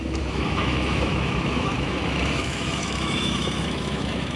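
Small commuter motorcycle engine running at low revs as the bike is ridden slowly through a chalked figure-eight test course, a steady low rumble.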